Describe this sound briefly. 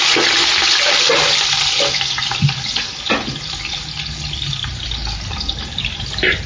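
Sliced red onions frying in hot oil.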